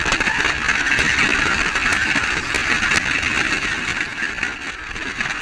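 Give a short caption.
A slot car's small electric motor and gears whirring steadily, heard from a camera riding on the car, with scattered clicks and rattles as it runs along the track.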